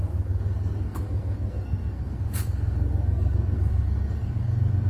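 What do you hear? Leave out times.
Train rolling by on the rails: a steady low rumble with scattered clicks and knocks.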